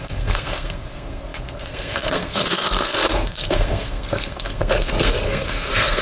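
Packing tape being torn and peeled off a mailing package, with crinkling and small clicks. There is a sharp snap about two seconds in, followed by a rip of about a second.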